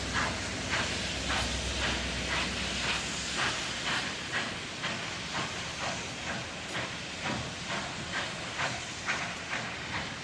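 Union Pacific 844, a 4-8-4 steam locomotive, working slowly with steady exhaust chuffs about two a second over a continuous hiss of steam.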